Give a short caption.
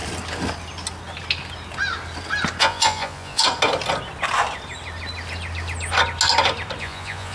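Ratcheting wrench clicking in short bursts as it turns the forcing screw of a two-jaw puller that is pressing the Pitman arm off the steering box shaft, over a low steady hum.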